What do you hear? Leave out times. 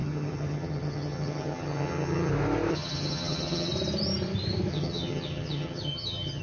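Domestic canaries chirping and singing in short, high, quick trills.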